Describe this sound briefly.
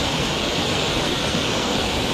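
Mountain river rushing over boulders in rapids: a steady rush of white water.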